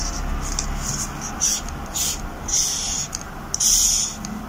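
Felt-tip marker scratching on paper: a series of short, faint strokes as lines are hatched across a drawing.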